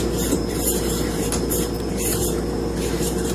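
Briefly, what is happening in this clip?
Wire whisks scraping and clicking against a metal mixing bowl as pancake batter is stirred, in quick irregular strokes.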